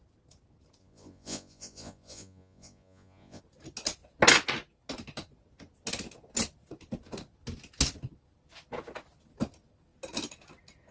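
Irregular metal clicks, clinks and light knocks as the parts of a steel paintless-dent-repair bridge lifter are handled and adjusted, with the loudest knocks about four seconds in and again near the end.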